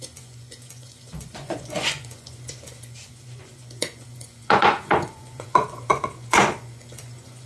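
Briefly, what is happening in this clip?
Kitchenware clinking and knocking.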